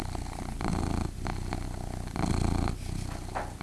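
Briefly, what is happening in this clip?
A domestic cat purring.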